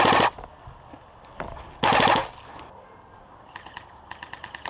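Airsoft electric gun firing two short full-auto bursts about two seconds apart, each a rapid rattle of about half a second. Near the end, fainter rapid bursts from airsoft guns farther off.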